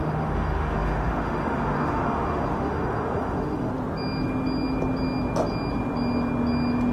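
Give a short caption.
Steady outdoor urban ambience with the hum of road traffic.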